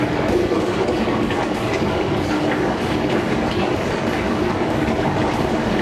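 Brewhouse pump and equipment running while the mash is pumped across into the lauter tun: a steady mechanical noise with a constant hum.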